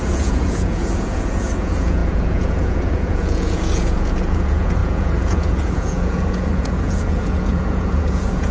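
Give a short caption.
Scania truck's diesel engine running at low speed, heard from inside the cab as the truck creeps around.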